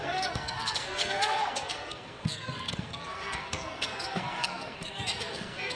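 Basketball dribbled on a hardwood court: a run of sharp knocks, with short sneaker squeaks and background crowd and player voices.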